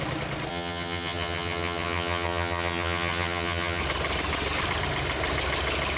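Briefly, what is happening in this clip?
Ford 4000 tractor's three-cylinder diesel engine, running on its own out of the tractor.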